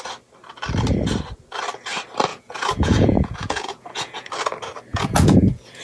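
Scissors cutting through cardstock: three longer cutting sounds about two seconds apart, the last the loudest, with small clicks of the blades and paper between them.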